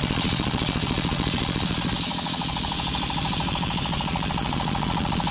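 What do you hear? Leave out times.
Engine-driven circular sawmill blade running steadily while ripping a plank of waru wood, the engine's rapid, even pulsing under the hiss of the cut.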